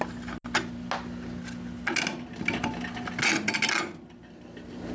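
Chrome air cleaner cover on a Briggs & Stratton flathead mower engine being worked loose and lifted off by hand: a few light metal clicks, then louder clinks and rattles of the sheet-metal cover between about two and four seconds in.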